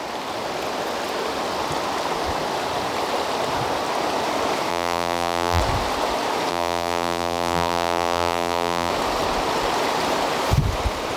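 A steady rushing noise, with a few soft thuds of a knife slicing green bell pepper on a wooden cutting board, about five and a half seconds in and again near the end.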